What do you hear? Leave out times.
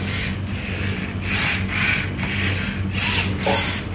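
Robi humanoid robot's servo motors whirring in short bursts as it walks backward step by step, about six bursts, mostly in pairs.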